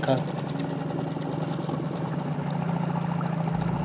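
Small outboard motor on an inflatable boat running steadily, a constant low hum.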